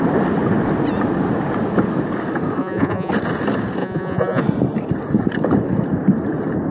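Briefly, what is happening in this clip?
Choppy sea water splashing and rushing against a kayak's hull, with wind buffeting the microphone. It is quieter early on.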